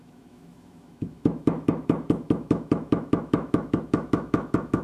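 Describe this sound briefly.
A hammer tapping the stitched edge of a leather wallet lying on a stone slab.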